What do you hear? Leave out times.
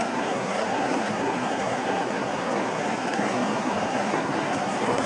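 Steady hiss of rain, loud and even throughout.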